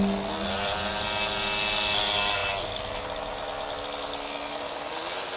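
Pneumatic carving chisel (air hammer) chattering against a block of stone, a steady buzz that drops and shifts in pitch about two and a half seconds in and again near the end, with a hiss of chipping stone.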